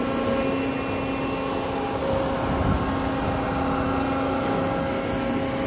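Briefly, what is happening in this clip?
Steady mechanical hum with a held low tone, starting abruptly.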